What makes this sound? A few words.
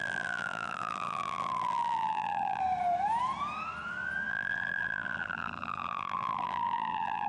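siren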